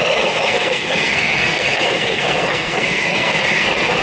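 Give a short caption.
RC monster trucks' electric drive motors whining under full power while their tyres spin on loose gravel, spraying stones, as they strain against each other on a tow rope.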